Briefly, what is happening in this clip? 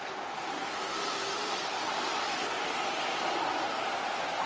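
A city tram rolling past on street rails, growing steadily louder as it comes close.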